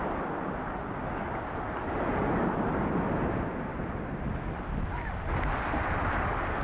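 Sea waves washing onto a sandy beach, swelling louder twice, with wind buffeting the microphone.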